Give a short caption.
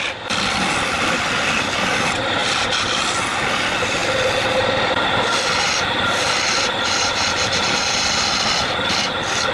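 Wood lathe turning a large layered wooden blank while a hand-held turning tool cuts into it: a continuous rasping scrape, broken by many short gaps as the tool comes off the wood.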